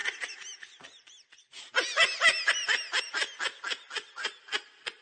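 High-pitched laughter in a rapid string of short pulses: a brief run, a short pause, then a longer run that stops shortly before the end.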